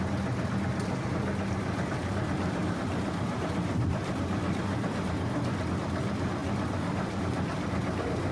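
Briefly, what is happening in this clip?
High-speed candy flow-wrapping machine running steadily: a continuous mechanical noise over a steady low drone.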